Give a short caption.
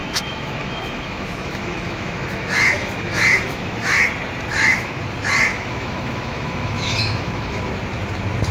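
A crow cawing.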